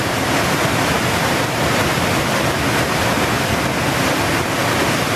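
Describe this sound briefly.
Waterfall plunging into a pool inside a cave: a loud, steady rush of falling water.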